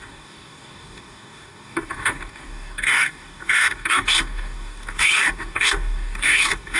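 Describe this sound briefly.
A light aircraft's piston engine being started.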